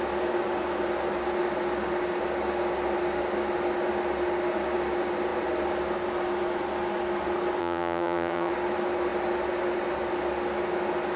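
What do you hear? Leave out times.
Delta 50-850 1.5 hp single-stage dust collector running steadily just after being switched on: an even hum with one constant tone over the rush of air through the impeller.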